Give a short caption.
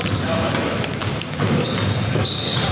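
Basketball game on a hardwood gym court: sneakers squeak in many short, high-pitched chirps, the ball bounces, and players' voices call out in the echoing hall.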